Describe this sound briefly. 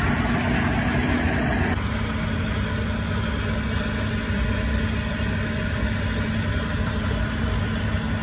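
New Holland TC5.30 combine harvester running steadily while harvesting rice, its engine and threshing machinery making a continuous mechanical hum.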